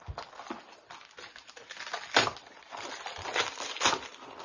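Wrapping paper crinkling and tearing as a small present is unwrapped by hand, in irregular rustles with two louder crackles, one about halfway and one near the end.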